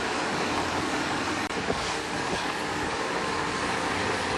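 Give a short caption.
Heavy earthmoving machinery's diesel engine running steadily at a low pitch, with scattered metal clanks.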